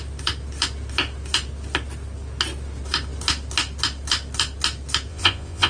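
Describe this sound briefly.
Kitchen knife slicing garlic cloves and shallots on a wooden chopping board.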